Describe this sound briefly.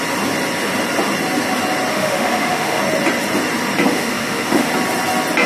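Wooden spoon stirring dry vermicelli (simai) frying in ghee in an aluminium pot, over a steady hiss from the pot on the gas stove.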